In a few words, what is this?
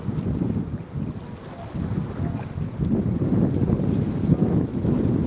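wind noise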